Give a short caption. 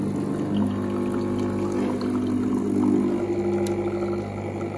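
Home espresso machine's pump humming steadily as it pushes hot water through the ground coffee, with the coffee streaming from the portafilter into a mug. The hum starts suddenly.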